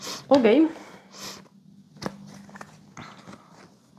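A board-game piece set down on the tabletop with a single sharp click about two seconds in, followed by a few faint taps.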